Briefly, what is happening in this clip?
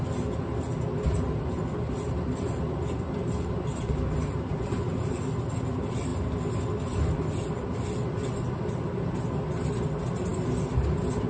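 Motorized brewery grain mill running steadily as it crushes malt for a Kolsch, a constant machine hum over the rushing rattle of grain.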